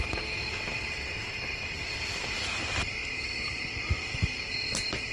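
Steady high-pitched chorus of night insects singing outside the tent, with a few sharp clicks and light knocks from gear being handled: two near the start and several more in the last two seconds, the loudest about four and a half seconds in.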